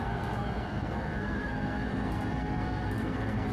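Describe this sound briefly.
E233 series electric train running between stations, heard from inside the motor car: a steady rumble of wheels on rail under the whine of the VVVF inverter and traction motors, whose tones shift in pitch now and then.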